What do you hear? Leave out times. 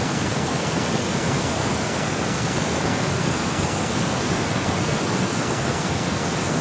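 Fast-flowing water rushing steadily and loudly, an unbroken even hiss with no distinct events.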